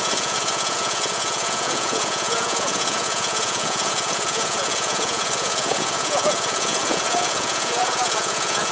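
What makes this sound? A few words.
rice transplanter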